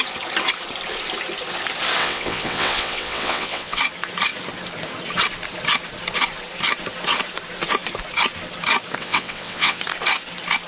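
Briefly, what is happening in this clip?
Chopping.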